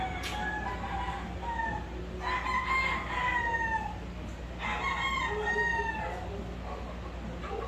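Roosters crowing off-camera: a few short calls, then two long crows of about a second and a half each, the pitch dropping at the end of each.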